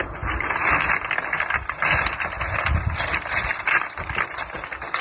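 Footsteps crunching and loose stones clattering as children run down a heap of broken stone, an irregular run of many small clicks and rattles.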